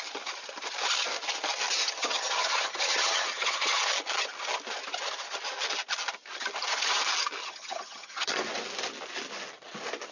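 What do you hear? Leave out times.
Latex modelling balloons being twisted and handled: rubbing and squeaking of the stretched rubber as the bubbles are twisted and locked. It comes in spells.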